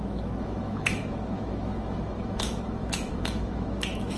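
Close-up chewing of a mouthful of fried, sugar-coated Korean corn dog with the mouth closed: about half a dozen short, sharp mouth clicks and smacks, scattered from about a second in to the end.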